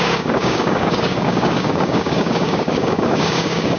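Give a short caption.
Steady engine drone and road noise from a moving vehicle, with wind buffeting the microphone.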